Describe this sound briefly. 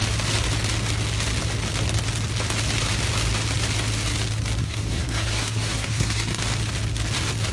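Heavy rain pelting the windshield and roof of a moving Ford F-150 pickup, heard from inside the cab as a steady dense hiss. A steady low drone from the truck on the road runs underneath.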